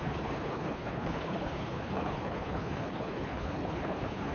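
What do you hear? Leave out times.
Rushing water of a mountain stream, a loud steady hiss whose tone shifts abruptly a few times.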